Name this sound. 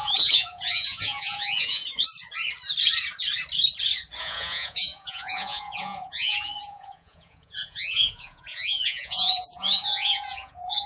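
bird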